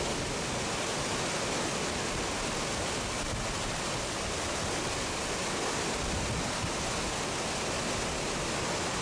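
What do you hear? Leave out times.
Tropical cyclone wind and heavy rain making a loud, steady rush of noise, with gusts buffeting the microphone in uneven low rumbles.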